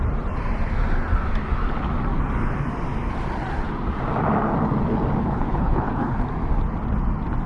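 Outdoor street ambience: a steady wash of traffic noise, swelling once about halfway through as a vehicle goes by.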